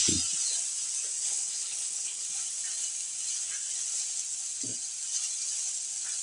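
Tomato pieces frying in hot oil with onions and garlic, a sizzle that is loudest at first as they hit the oil and then settles to a steady hiss. A single soft knock about four and a half seconds in.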